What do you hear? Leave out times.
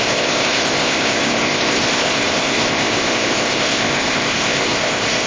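Band sawmill running steadily while its blade saws lengthwise through a teak log.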